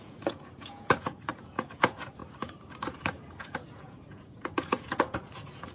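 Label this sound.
hand tools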